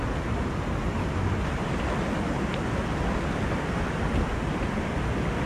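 Steady rushing noise of wind buffeting the microphone, heavy in the low end, with a faint click about two and a half seconds in.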